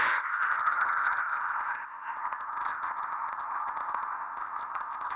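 A man screaming into a cupped handheld microphone: one loud, hoarse, unpitched scream, broken briefly just after one and a half seconds in for a breath.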